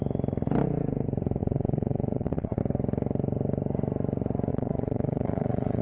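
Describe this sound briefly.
Motocross bike engines running.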